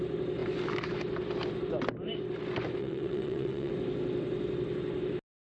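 Knocks and scrapes as a car battery is slid out of its tray and lifted from the engine bay, over a steady machine hum. The sound cuts off suddenly shortly before the end.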